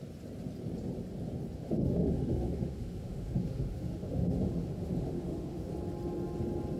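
Thunderstorm: a low rolling rumble of thunder over steady rain, swelling loudest about two seconds in and again briefly around four and a half seconds.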